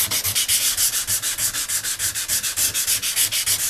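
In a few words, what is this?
sandpaper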